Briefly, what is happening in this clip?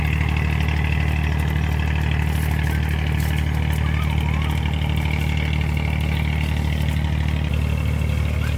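Low, steady drone of a boat's engine running at a constant speed.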